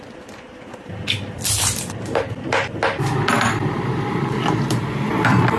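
Sharp clinks and knocks of kitchenware, a run of them from about a second in and another cluster near the end.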